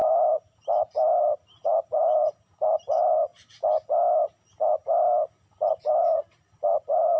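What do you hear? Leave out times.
Spotted dove cooing.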